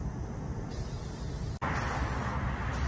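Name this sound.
spray can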